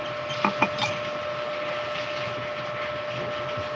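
A steady electrical-sounding hum under faint room noise, with three or four short clicks and knocks about a second in from the phone being handled and moved.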